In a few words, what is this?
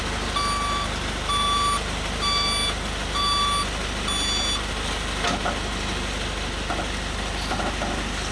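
backup alarm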